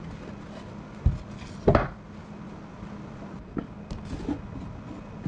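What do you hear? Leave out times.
Scattered knocks and clunks of heavy plastic-cased LiFePO4 battery cells being lifted out of a plywood box and set down on a stone countertop, with the box itself shifted.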